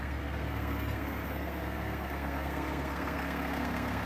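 Mercedes-Benz 608 truck's diesel engine idling steadily.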